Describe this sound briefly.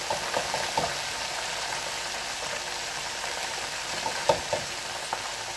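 Battered green-lipped mussels deep-frying in an electric deep fryer.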